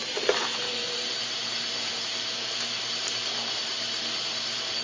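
Heat gun blowing: its fan spins up with a rising whine, runs steadily with a rushing air noise, and shuts off about five seconds in. A single click about half a second in.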